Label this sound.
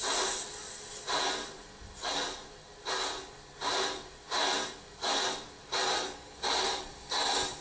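model locomotive sound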